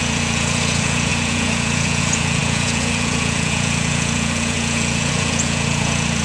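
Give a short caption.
Pressure washer's engine running at a steady speed, with a steady hiss as the wand sprays the house siding.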